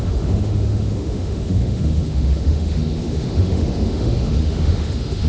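Thunderstorm: a continuous low rumble of thunder over a steady hiss of heavy rain.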